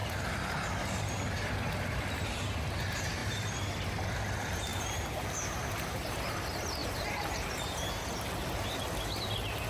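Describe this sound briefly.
Steady rush of a river running high after rain, with small birds chirping on and off above it.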